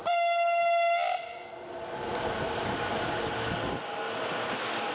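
A single steady horn blast about a second long just after the start, from a red DB electric locomotive, followed by the running noise of the locomotive and its intermodal freight train growing louder as it approaches and passes.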